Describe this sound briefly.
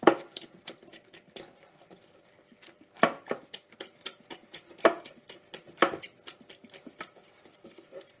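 Buttery bun dough being kneaded by a gloved hand in a glass bowl: a fast, irregular run of sticky squelches and small clicks.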